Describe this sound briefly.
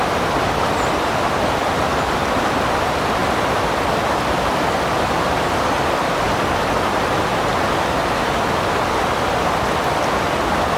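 Steady rushing of a shallow, rocky stream flowing over stones.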